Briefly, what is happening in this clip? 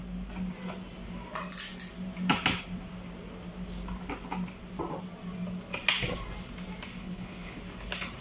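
Small hand screwdriver working screws out of a laptop's plastic bottom case: irregular clicks and light taps of the tool, screws and fingers on the plastic.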